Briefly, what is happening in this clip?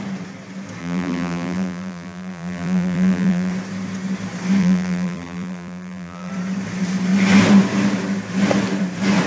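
1994 Jeep Grand Cherokee's engine running at low revs as it crawls over rocks, rising and falling with the throttle.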